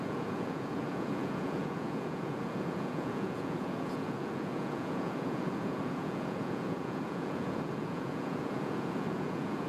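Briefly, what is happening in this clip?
Steady interior noise of a Cessna Citation Encore business jet descending on approach: a constant rush of airflow and engine noise heard inside the aircraft.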